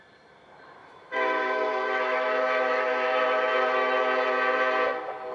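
Norfolk Southern diesel locomotive's air horn sounding one long, loud blast of about four seconds, starting about a second in, on an approaching train.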